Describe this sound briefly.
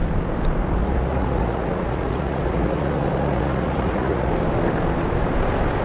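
Steady low rumble of a passing ro-ro cargo ship.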